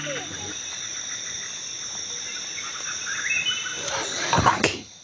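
Tropical rainforest ambience: insects holding two steady high-pitched tones, with scattered animal calls that rise in pitch. The calls grow louder about four and a half seconds in, then the sound drops away sharply just before the end.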